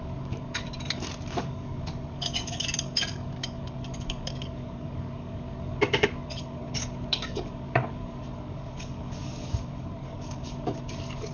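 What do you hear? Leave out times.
Kitchen preparation sounds over a steady hum: scattered clinks and knocks of dishes and a plastic blender jar as ingredients are put into it.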